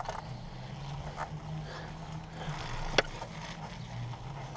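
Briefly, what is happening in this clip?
Bicycle rattling and clicking as it rides over a concrete sidewalk, picked up by a GoPro mounted on it, over a steady low hum.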